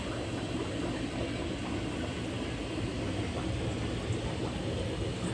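A steady low rushing noise with no distinct events.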